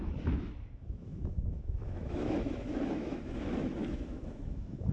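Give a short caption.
Wind buffeting the microphone as a snowboard slides down a groomed slope, its edges scraping over the snow and swelling louder with each turn.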